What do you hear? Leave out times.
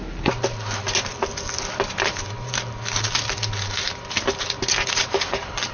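Clear plastic wrap crinkling and tearing as it is pulled off a bundle of bagged diamond-painting drills: a run of quick, sharp crackles.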